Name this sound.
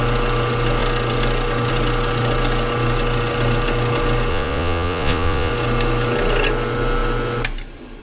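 milling machine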